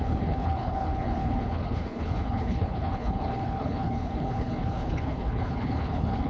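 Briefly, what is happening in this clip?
Small outboard motor on a skiff running steadily at low revs, with a constant low hum and a thin steady whine over it.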